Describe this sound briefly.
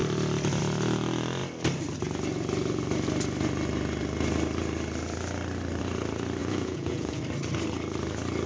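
WSK motorcycle's two-stroke single-cylinder engine running while it is ridden over rough off-road ground, its pitch rising and falling with the throttle. Scattered sharp knocks come from the bike jolting over the terrain.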